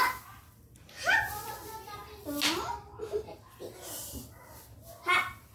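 Young children's voices: several short cries and exclamations with quiet gaps between them.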